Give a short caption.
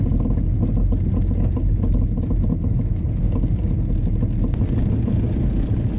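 A car's engine and tyre noise heard from inside the cabin as it drives slowly up a snow-covered lane: a steady low rumble.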